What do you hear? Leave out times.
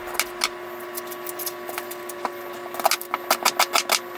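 Kitchen knife chopping an onion on a plastic cutting board.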